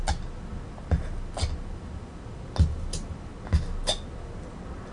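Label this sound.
foil piercing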